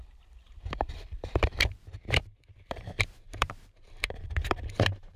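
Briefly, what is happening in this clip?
Kayak paddle strokes from an Itiwit 1 inflatable kayak: the double-bladed paddle dips and splashes into the sea, water slaps and gurgles against the inflatable hull, and sharp clicks and knocks come from the paddle and boat, repeating stroke after stroke over a steady low rumble.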